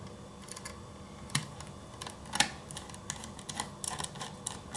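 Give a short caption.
Scattered small clicks, taps and scrapes of metal and plastic as a 2.5-inch Crucial SSD is handled and fitted into its metal mounting bracket.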